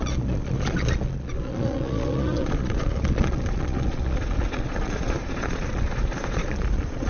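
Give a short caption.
Electric mountain bike ridden at speed: wind rushing over the microphone and tyre noise on the path and gravel, with many small clicks and rattles.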